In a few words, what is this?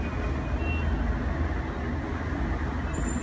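background rumble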